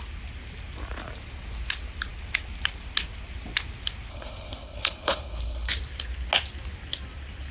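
A series of irregular sharp clicks and snaps, about fifteen, coming quicker and louder from about five seconds in, over a low steady hum.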